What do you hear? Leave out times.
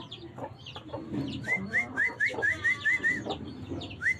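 Aseel chickens calling.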